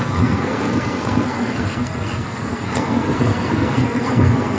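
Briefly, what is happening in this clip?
Uneven low rumble of wind on the microphone of a moving rider, mixed with the noise of street traffic.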